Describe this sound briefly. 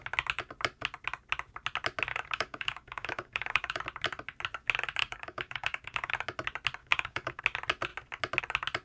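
Monsgeek MG108W full-size mechanical keyboard, tape-modded, with lubed Akko Cream Yellow v3 Pro linear switches and SA profile keycaps, being typed on. A few short bursts of keystrokes.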